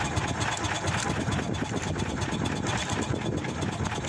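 Small fishing boat's engine running steadily, a continuous low rumble with a fast, even pulse.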